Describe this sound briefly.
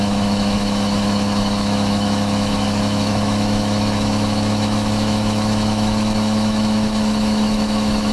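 Yamaha MT-09 Tracer's three-cylinder engine through an Akrapovič exhaust, running at a steady cruise.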